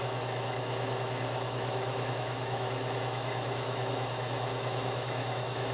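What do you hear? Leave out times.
Metal lathe running at about 1190 RPM with the power feed taking a cut on a stainless steel pin: a steady motor and gear hum.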